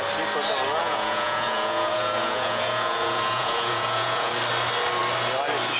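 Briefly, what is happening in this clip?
Traxxas XO-1 electric RC supercar running on a dynamometer.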